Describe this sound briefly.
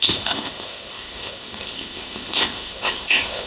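Close-miked eating sounds: a person chewing roast chicken, with soft wet mouth smacks and clicks at irregular intervals.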